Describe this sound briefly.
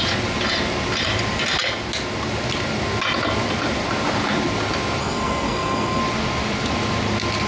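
Scattered metallic clinks and knocks of tools being handled, over a steady background hum.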